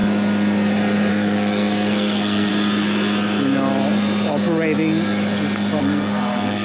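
A steady low mechanical hum, with a woman's voice speaking briefly about halfway through.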